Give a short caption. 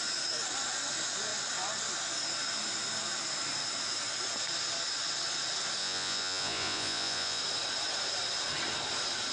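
4-4-0 steam locomotive hissing steadily with escaping steam as it stands and creeps along.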